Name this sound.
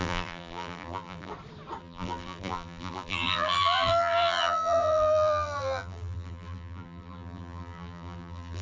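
rooster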